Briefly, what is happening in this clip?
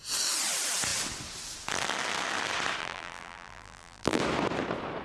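A firework rocket (Pyroland Ignis) launching.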